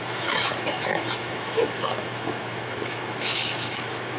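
A small cardboard product box being handled and opened: a few light taps and clicks, and a brief papery rustle about three and a half seconds in.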